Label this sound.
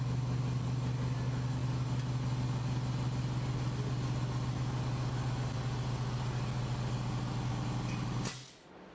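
laminating machine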